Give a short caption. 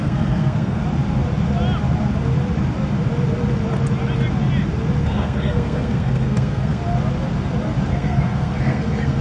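Steady low rumble of outdoor background noise, with faint, indistinct voices of players calling across a cricket field.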